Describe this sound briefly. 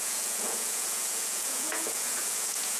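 Chopped onion, garlic and green chilli frying gently in oil in a nonstick pan, with a scattering of sharp knocks and taps.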